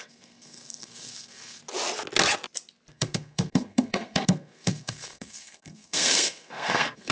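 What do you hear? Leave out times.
Knife slicing through a raw chicken breast on a wooden cutting board, with soft tearing and scraping strokes. Later come loud short crunching bursts and a brief whirr as a food processor grinds Hot Cheetos.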